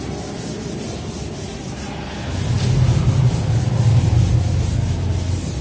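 Cloth wiping chalk off a chalkboard: a steady rubbing that gets louder about halfway through as the board is scrubbed harder.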